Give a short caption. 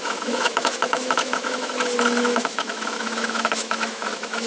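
Steel extra-fine nib of a Pilot Penmanship fountain pen scratching across Rhodia paper in quick, light strokes, over a faint steady hum.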